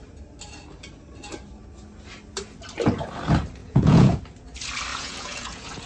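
Water poured from a steel bowl into a steel pot of whole fish, a steady splashing pour from about four and a half seconds in. Before it come small clicks and a couple of dull bumps from hands moving the fish in the pot.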